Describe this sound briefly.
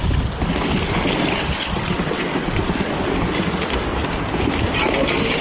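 Mountain bike riding along a muddy woodland trail: tyres squelching and splashing through wet mud, with the bike rattling over the rough ground.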